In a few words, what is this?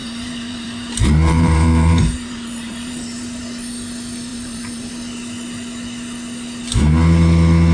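desoldering gun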